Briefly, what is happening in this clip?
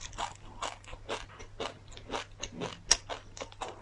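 Close-miked chewing of dry seeds and chili crisps: a dense, continuous run of small crackly crunches with a few louder snaps here and there.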